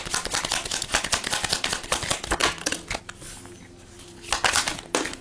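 A deck of Lenormand cards being shuffled by hand: a quick, even run of card clicks about five a second that stops about two and a half seconds in. A few scattered card taps follow near the end as a card is drawn and laid down.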